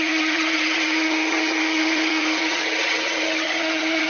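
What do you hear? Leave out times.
Hoover Turbopower U2198 upright vacuum cleaner running steadily: a constant motor tone over the rush of air.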